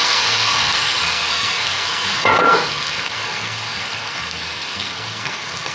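Dry vermouth hitting a hot cast-iron skillet of browned mushrooms: a loud sizzle right away that eases to a steadier, quieter sizzle as the wine boils, the start of deglazing the pan. A single sharp clink with a short ring comes a little before halfway.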